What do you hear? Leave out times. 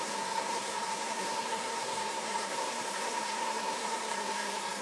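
Black Hawk helicopter's turbine engines running: a steady high whine over a constant rush of noise.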